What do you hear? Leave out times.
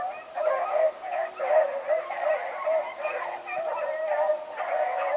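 A pack of rabbit hounds baying in chorus while running a rabbit, many voices overlapping without a break.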